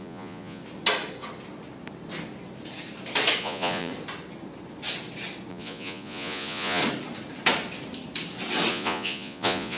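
Plastic wall and ceiling panels being handled and fitted: intermittent short scrapes and clatters of panels sliding against each other and against the framing, coming every second or so.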